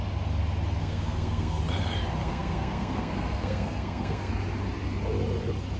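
Steady low rumble of road traffic, vehicle engines running on a nearby street.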